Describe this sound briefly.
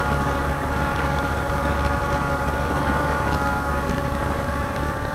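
Walkera Scout X4 quadcopter's electric motors and propellers running steadily in flight, a chord of several held tones over a low hum, drifting only slightly in pitch.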